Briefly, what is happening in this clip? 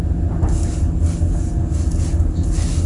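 GMC Savana cargo van's engine idling, heard from inside the cab as a steady low rumble.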